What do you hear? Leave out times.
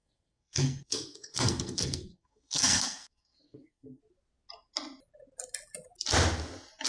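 Small magnetic balls clicking and snapping together as they are pressed into place by hand.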